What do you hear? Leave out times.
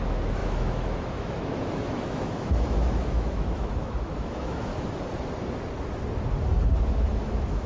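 Loud, steady rushing wind-like noise over FPV drone flight footage.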